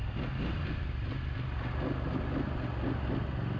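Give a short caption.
Polaris Scrambler XP 1000 ATV's twin-cylinder engine revving up and dropping back again and again as it is ridden hard, the throttle surging in a string of rises and falls.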